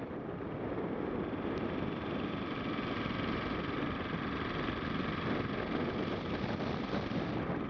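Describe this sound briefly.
5 hp Briggs & Stratton single-cylinder lawnmower engine driving a homemade motorized bicycle along the road, running steadily at speed.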